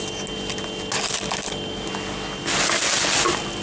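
Plastic packaging crinkling and rustling as plastic-wrapped orchid pots are handled: a quick run of crackly clicks about a second in, then a longer rustle near the end.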